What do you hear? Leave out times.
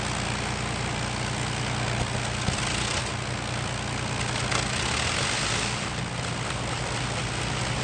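Avro Lancaster's Rolls-Royce Merlin V12 piston engines running on the ground just after start-up, a deep steady engine note that shifts in pitch a few times.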